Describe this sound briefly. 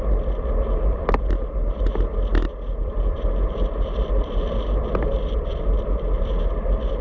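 Wind buffeting a handlebar-mounted action camera's microphone on a moving road bike, with a steady rush of tyre and road noise.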